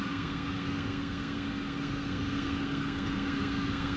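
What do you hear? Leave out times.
John Deere combine harvester running in a soybean field: a steady engine and machinery drone with a constant hum over a low rumble.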